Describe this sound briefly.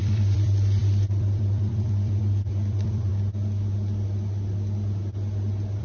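Sliced onions and green chillies frying in hot oil in a non-stick pan, a soft sizzle. Under it runs a steady low hum.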